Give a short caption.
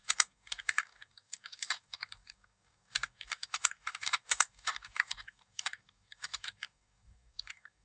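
Typing on a computer keyboard.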